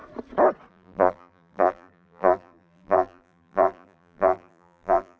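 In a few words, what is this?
dog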